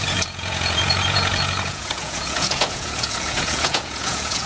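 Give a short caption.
Tractor engine running under load as a pull-type small square baler works, its plunger and drive mechanism giving a steady run of knocks and clatter.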